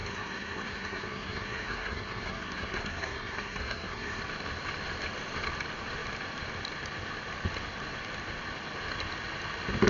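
A motorcycle riding along, its engine running with steady wind and road noise. The noise grows louder in the last half second.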